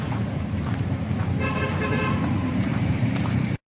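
A vehicle horn toots twice, each a steady held note under a second long, over a constant low rumble of road traffic. The sound cuts out abruptly near the end.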